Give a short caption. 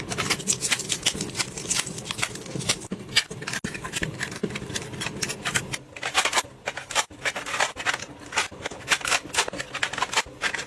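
Plastic cosmetic packaging crinkling and clicking as small packs are handled, opened and sorted with long fingernails, in dense irregular taps and rustles.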